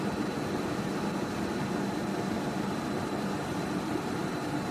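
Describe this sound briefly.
Snack pellet production line machinery running steadily: a constant, even mechanical hum with steady tones and a faint high whine, unchanged throughout.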